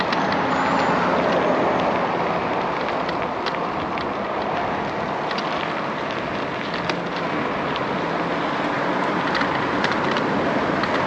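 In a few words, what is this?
road traffic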